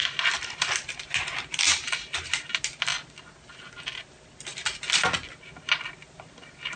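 Clear plastic toy packaging crinkling as small plastic pony figures are wiggled and pulled out of it, in short irregular rustles with two louder crackles, about two seconds in and about five seconds in.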